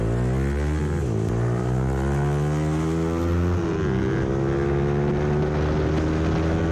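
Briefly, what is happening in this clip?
Yamaha R15 V3's single-cylinder engine through an aftermarket R9 Alpha exhaust, accelerating hard through the gears.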